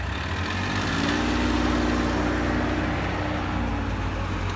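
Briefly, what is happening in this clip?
Tractor diesel engines, a Swaraj 735 FE and a Massey Ferguson, running with a steady low drone and revving up and falling back a few times, lined up for a tug-of-war pull.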